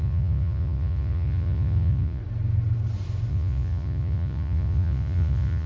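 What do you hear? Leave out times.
Canadian Pacific diesel freight locomotive approaching with a heavy low engine rumble that grows steadily louder and throbs as it draws near.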